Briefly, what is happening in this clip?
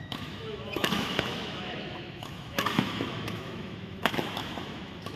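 Badminton rackets hitting a shuttlecock in doubles rallies: sharp hits at irregular intervals, with voices in the background.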